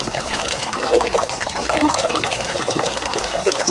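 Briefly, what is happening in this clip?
Brook babbling: a steady run of quick gurgles and trickles that goes on without a break.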